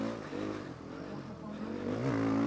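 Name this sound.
motorcycle engine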